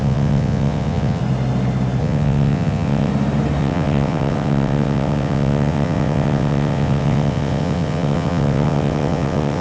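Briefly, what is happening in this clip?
Toyota Hilux pickup's engine running steadily under load as it crawls up a muddy, rutted slope.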